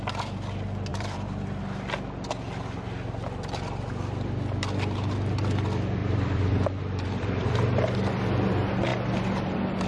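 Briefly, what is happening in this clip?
Stones and wet gravel clattering and knocking as a gold panner pries up streambed gravel with a metal bar and scoops it by hand into a gold pan, with many separate sharp knocks.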